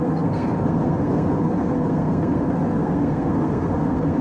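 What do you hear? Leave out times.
Steady cabin noise of an Airbus A320 in flight, heard from a seat near the rear: an even drone of the engines and airflow, without change.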